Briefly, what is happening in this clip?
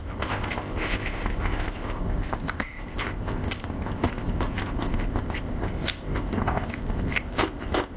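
Close-miked chewing and biting of braised, sauce-glazed pig intestine, with many irregular wet clicks and smacks from the mouth.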